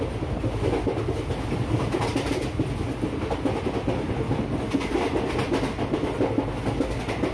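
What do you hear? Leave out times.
ICF passenger coach running at speed, its wheels rumbling and clicking over the track in an irregular clickety-clack.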